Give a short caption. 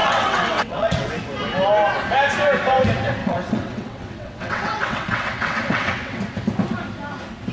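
Futsal ball being kicked and bouncing on a hard indoor court, scattered sharp thuds ringing in a large hall, with players and spectators shouting in bursts.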